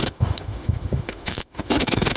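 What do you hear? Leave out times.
Dent pulling on a steel truck cab panel: a small slide hammer is welded onto the sheet metal and knocked outward, giving a run of irregular sharp knocks.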